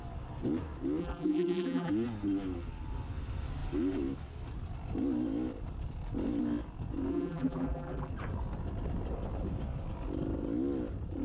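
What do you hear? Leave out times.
Beta 300 RR two-stroke enduro motorcycle engine revving up and dropping back in short, repeated bursts while being ridden on rough trail, over a steady low rumble.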